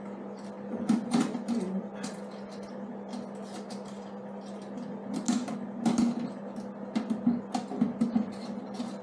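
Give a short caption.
Hand tools and bolts clinking and clicking against a motorcycle's steel pannier frame as a toolbox bracket is fastened.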